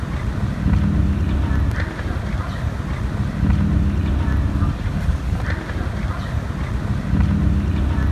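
Wind buffeting the microphone in slow gusts, over the low rumble of a ferry's engines.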